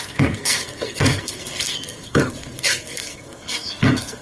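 A series of sharp, irregular knocks and clinks of hard objects striking each other, about six in four and a half seconds, the loudest near the end.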